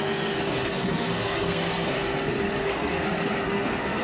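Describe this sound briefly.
SUDIAO CNC wood-door sizing machine running: a steady motor drone with a constant mid-pitched whine over a hissing hum.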